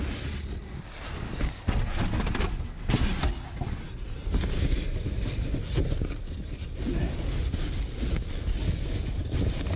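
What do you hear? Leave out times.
Plastic bags, bubble wrap and paper crinkling and rustling as gloved hands rummage through packing rubbish, with a few knocks and a steady low rumble underneath.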